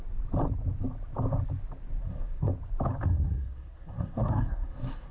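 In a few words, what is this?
water lapping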